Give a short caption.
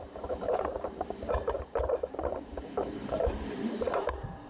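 Sorinex Root Hog push sled being driven along a gym floor, heard from a camera mounted on the sled.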